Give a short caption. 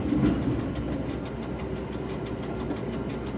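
Rebuilt Y1 railcar with Volvo bus engines and Allison transmission, heard from the driver's cab.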